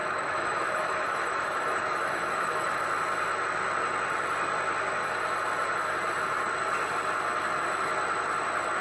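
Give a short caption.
Milling-machine spindle drilling into an induction-hardened steel lathe bedway. A steady cutting noise with a constant high whine runs through it, without pause.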